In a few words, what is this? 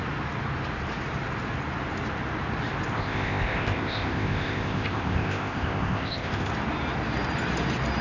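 bus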